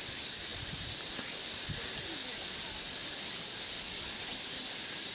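Steady high-pitched insect chorus from the surrounding trees, a constant shrill hiss with no let-up, with a couple of soft low thuds.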